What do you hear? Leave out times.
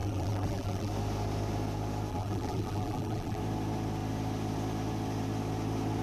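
Batala wheat thresher running steadily, belt-driven by an old Fiat 640 tractor's diesel engine: a loud, even drone of engine and threshing drum with no change in speed.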